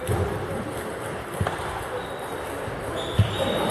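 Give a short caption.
Table tennis balls clicking as they bounce on tables and the hall floor, scattered single knocks, over a hum of voices echoing in a large sports hall.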